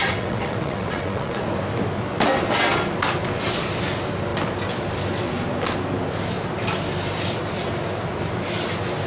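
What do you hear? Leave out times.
Kitchen prep sounds over a steady background noise: scattered clacks and knocks of plastic tubs and utensils against a steel worktop while pizzas are topped.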